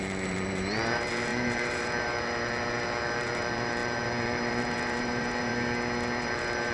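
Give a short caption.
Electric RC plane's motor and propeller whining, heard from a camera mounted on the plane.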